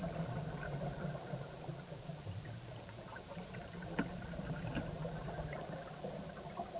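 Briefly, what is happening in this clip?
Underwater ambience heard through a diving camera's housing: a steady, engine-like low hum and hiss that swells a little now and then, over a constant high-pitched tone.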